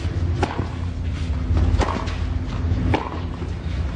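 Tennis rally on a hard court: sharp racket-on-ball hits and bounces about every second and a quarter, over low steady background noise.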